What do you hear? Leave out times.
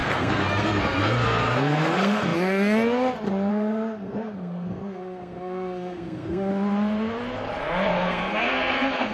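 Rally car engines revving hard as the cars pass, pitch climbing through each gear and dropping at every shift.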